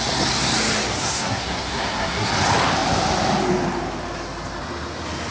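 Road traffic passing close by on a highway: motorcycles and a truck going past, their engine and tyre noise swelling and fading as each one passes.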